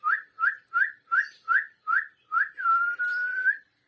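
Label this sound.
whistle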